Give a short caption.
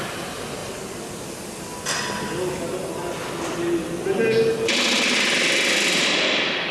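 Pneumatic rivet gun driving rivets into the aluminium wing skin of a Lancaster bomber, in short bursts of rapid hammering blows.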